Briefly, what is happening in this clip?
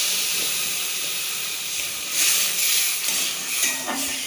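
Coconut milk poured into a hot kadai of fried onions and spices, hitting the oil with a loud hiss and sizzle that slowly dies down.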